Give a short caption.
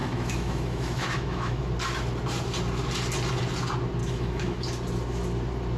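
Mukbang eating sounds: chewing and the handling of fast-food wrappers and containers, scattered clicks and crinkles over a steady low hum.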